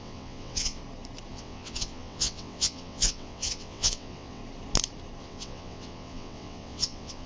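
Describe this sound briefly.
Ratchet adapter of a half-inch breaker bar clicking as it is turned by hand.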